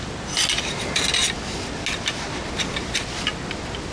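Kershaw folding knives clicking and clinking against each other as they are set down and shifted into a row on a cloth: a few short, sharp metallic clicks in small clusters, fading to fainter ticks toward the end.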